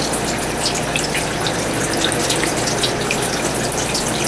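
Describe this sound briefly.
Thin stream of running tap water splashing onto a sardine and a wooden cutting board as fingers rinse and rub the fish, a steady patter with many small splats and ticks.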